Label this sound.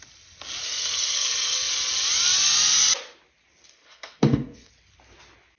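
drill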